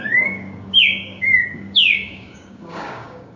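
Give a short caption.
A green-winged saltator (trinca-ferro) singing one phrase of about six loud, clear whistled notes, most of them sliding down in pitch.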